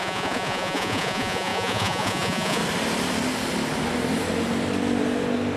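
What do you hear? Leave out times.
Wet city street.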